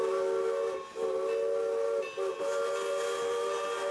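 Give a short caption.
1906 Norfolk & Western 4-8-0 steam locomotive moving slowly, with steam hiss and a steady, regularly struck ringing.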